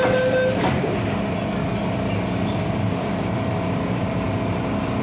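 Inside an MTR M-Train car: the steady door-closing warning tone cuts off less than a second in, a short thud follows as the doors shut, then the train's steady running rumble with a faint motor tone.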